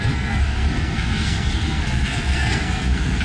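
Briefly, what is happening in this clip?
Outdoor city street ambience: a steady low rumble of distant traffic and wind on the microphone.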